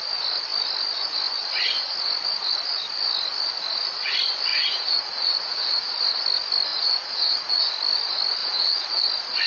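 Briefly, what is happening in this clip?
Insects, likely crickets, trilling in a steady high-pitched chorus.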